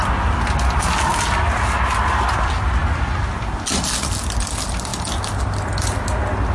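Footsteps crunching and crackling over debris on a wrecked trailer floor, with a louder crack about three and a half seconds in.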